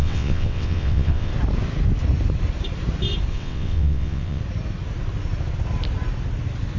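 Low rumble of wind on the microphone mixed with a motorcycle's running noise as it rides slowly through city traffic. A few short, sharp traffic sounds come through about two and a half seconds in and again about five and a half seconds in.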